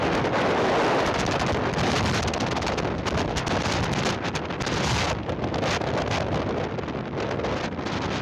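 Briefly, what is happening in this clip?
Loud wind buffeting the microphone of a camera travelling along a road on a moving vehicle: a steady, even rush.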